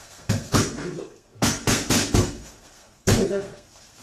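Boxing gloves smacking focus mitts in kickboxing pad work: a quick double, then a fast run of four, then a single hard strike near the end.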